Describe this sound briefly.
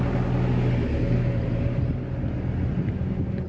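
Long-tail boat engine running steadily, driving a steel barge along a canal.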